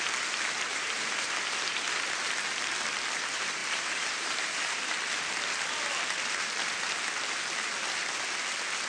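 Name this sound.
audience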